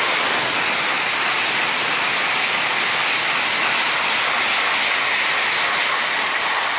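N700-series Shinkansen bullet train passing through the station at high speed: a loud, steady rushing noise that holds for about seven seconds, then fades away near the end.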